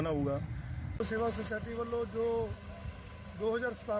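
Two men talking in Punjabi, one after the other with a short break about a second in, over the steady low running of a tractor engine.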